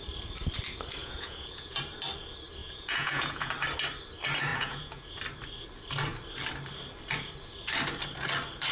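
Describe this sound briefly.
Stainless steel still parts clinking and a clamp fitting rattling as the condenser is fitted onto the top of the column.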